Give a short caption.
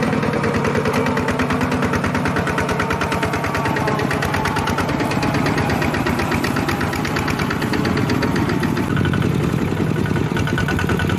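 Single-cylinder diesel engine of a two-wheel walking tractor pulling a loaded rice trailer, running steadily with a rapid, even pulse of firing strokes.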